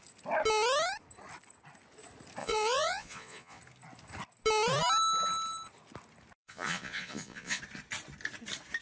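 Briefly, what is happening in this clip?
Dog vocalising excitedly.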